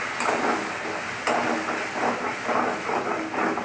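Spice paste sizzling in a metal kadai as it fries in a little turmeric-chilli water, while a metal spatula stirs it, scraping the pan in quick repeated strokes. There are a couple of sharper clicks, about half a second and one and a half seconds in.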